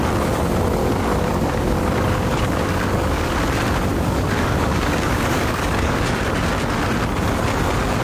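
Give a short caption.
Steady rush of wind on the microphone and road noise from a motorcycle riding in traffic, with a faint engine tone underneath.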